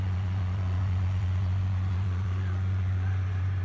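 Diesel engine of a tipper dump truck running steadily with a deep, even hum while its raised bed tips out a load of soil.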